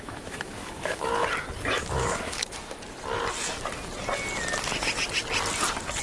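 Gray wolves feeding on a fresh carcass: rough growling and snarling mixed with irregular tearing and chewing of meat.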